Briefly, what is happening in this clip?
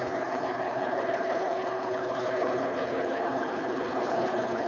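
Simulated engine sound from the Tamiya Toyota Tundra High-Lift RC truck's multifunction control unit, played through its small speaker and rising and falling in pitch as the truck drives.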